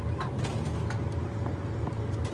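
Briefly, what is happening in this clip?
Workshop machinery: scattered knocks and clanks over a low hum.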